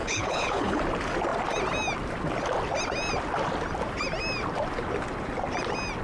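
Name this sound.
bird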